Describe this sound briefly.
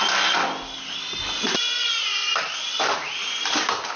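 Air Hogs coaxial RC toy helicopter's small electric rotor motors whining at a steady high pitch, dipping and rising as it flies inside a closed microwave oven. Several sharp knocks come through the whine.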